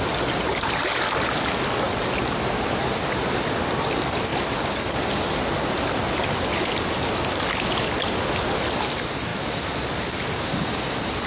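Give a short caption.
Steady high insect chorus, with short water splashes now and then.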